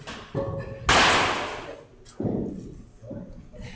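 Baseball bat hitting a pitched ball once, a loud crack that echoes and dies away over about a second, with a few softer knocks before and after.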